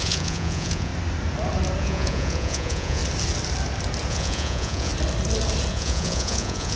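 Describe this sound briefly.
Steady low rumble of city street background noise, with a few faint crackles and clicks.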